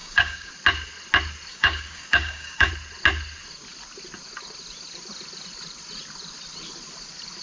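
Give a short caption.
A metal blade chopping into a wooden log to hollow it out into a trough.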